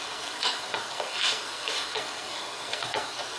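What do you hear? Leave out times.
Irregular metal clicks and short scrapes from a big screwdriver turned with a wrench inside a piston pump's bore, as a very tight piston is being unthreaded.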